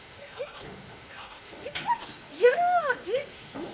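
A small dog whining: a few very high, short squeaks, then a run of rising-and-falling whines, the loudest about two and a half to three seconds in.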